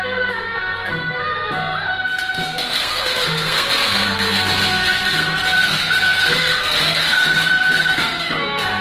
Traditional temple festival parade